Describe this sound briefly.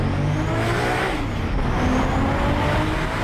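Single-turbo 1997 Toyota Supra's built 3.0-litre inline-six heard from inside the cabin, pulling hard: the revs climb again and again, each climb broken off by a gear change.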